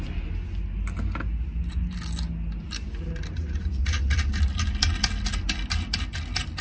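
Metallic clicking and rattling of a nut and sleeve being turned by hand on the threaded rod of an expanding-collet bearing puller seated in a gearbox bearing. The clicks are scattered at first and come thick and fast from about halfway through.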